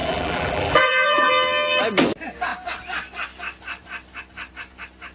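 A loud burst of noise, then a horn-like toot held for about a second that slides down in pitch as it cuts off. After it comes a fainter, even patter of short strokes, about three a second.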